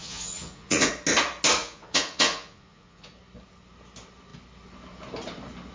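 Five sharp clacks of kitchenware being struck, under half a second apart, starting about half a second in and ringing briefly. A few faint clicks follow.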